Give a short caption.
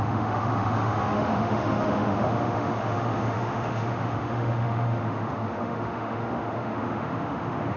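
Street traffic.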